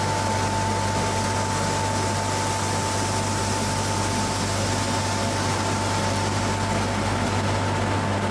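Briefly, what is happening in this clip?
Industrial wide-belt sanding machine running steadily as a poplar wood snowboard core feeds through on its perforated conveyor: an even rushing noise with a constant high whine and a low hum underneath.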